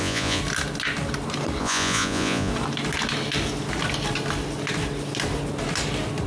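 Irregular light plastic clicks and rattles of a wiring harness and its retaining clips being worked loose by hand, over a faint steady hum.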